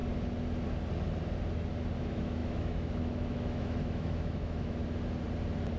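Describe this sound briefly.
Piper Cherokee 180G's four-cylinder Lycoming engine and propeller in steady cruise, heard inside the cockpit as an even, unchanging drone.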